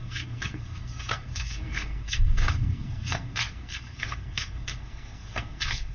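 A deck of tarot cards being shuffled by hand, cards slapping from hand to hand in a regular run of crisp strikes about four a second. A single low thump comes about halfway through.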